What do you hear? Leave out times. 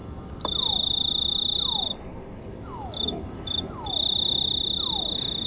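Insects chirring in loud bursts of varying length, each a high, even buzz, over a steadier, fainter high hiss.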